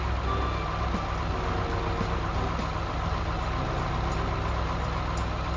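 Truck engine running steadily with a low hum.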